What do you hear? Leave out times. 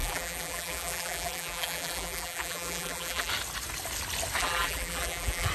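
Water from a garden hose running steadily as it fills water balloons.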